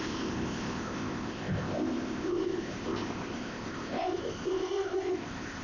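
Seven robot vacuums running together on a mattress, their motors and brushes making one steady noise.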